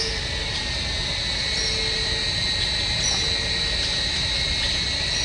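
An insect holds one steady high-pitched buzz, with a few short faint bird chirps over it and a low rumble underneath.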